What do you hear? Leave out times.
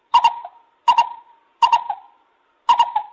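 Coucal calling.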